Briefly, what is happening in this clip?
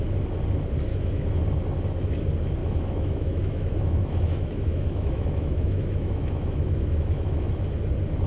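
Motor yacht's engines idling in a steady low rumble with a faint regular pulse.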